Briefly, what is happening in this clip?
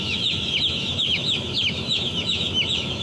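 A large flock of day-old chicks peeping in a dense, unbroken chorus: many short, high cheeps that slide downward and overlap without pause.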